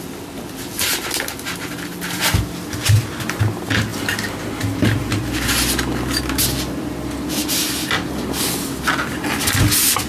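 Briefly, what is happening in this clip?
Scattered small clicks, taps and scrapes of hands seating a tablet's main circuit board back into its housing.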